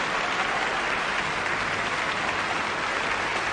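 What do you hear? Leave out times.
Concert hall audience applauding.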